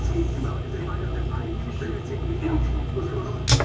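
Remington 870 trigger group with its stock trigger spring, squeezed slowly. After a quiet stretch, a single sharp metallic snap comes near the end as the trigger breaks and the hammer falls, at about a three-and-a-half-pound pull.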